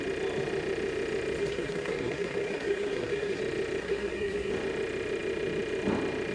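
Scale-model machinery running with a steady, engine-like hum and a faint high whine. One short knock about five and a half seconds in.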